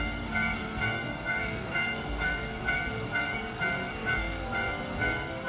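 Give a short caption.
Japanese railroad crossing alarm ringing its steady "kan-kan" in even, rapid strokes, with a high-speed bullet train passing and a low rhythmic rumble underneath.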